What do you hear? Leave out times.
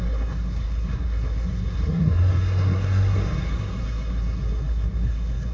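Motor oil pouring from a plastic jug into an engine's oil filler neck, under a steady low hum like an idling engine.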